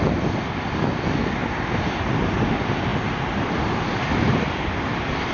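Airbus A319 twin jet engines at takeoff power as the airliner climbs away: a steady, continuous rumble.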